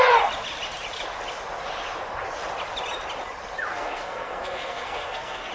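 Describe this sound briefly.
Asian elephants trumpeting.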